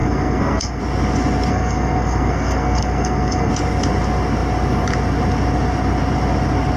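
Small precision Phillips screwdriver turning out the tiny screws of an action camera's lens cover: one sharp click about a second in and a few faint ticks after it, over a steady low background hum.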